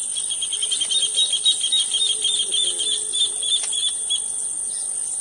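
A bird calling in a quick series of short chirping notes, about seven a second, louder in the middle and fading out about two-thirds of the way through. Under it runs a steady high-pitched insect drone.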